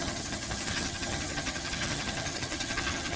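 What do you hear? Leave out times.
Small vertical-boiler steam locomotive, Coffee Pot, running past at low speed with a goods wagon, its steam and running noise a steady hiss that grows louder as it passes.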